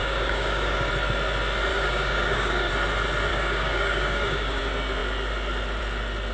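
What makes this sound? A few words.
motorcycle engine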